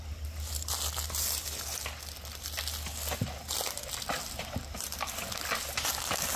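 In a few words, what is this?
footsteps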